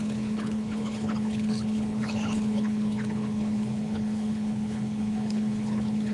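A luxury motorboat's engine running steadily: a constant, even-pitched hum that does not rise or fall.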